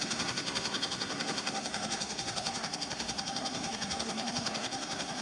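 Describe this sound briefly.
Vertical milling machine's end mill cutting an aluminum block, running steadily with a rapid, even pulsing as the cutter takes its pass.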